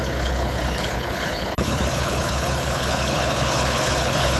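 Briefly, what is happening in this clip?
Heavy diesel engines of Komatsu D85A-18 crawler bulldozers running steadily under load as they push earth with their blades.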